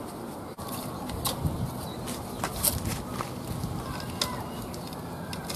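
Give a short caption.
Hand trowel digging and scraping into garden soil and dry mulch in short, irregular strokes.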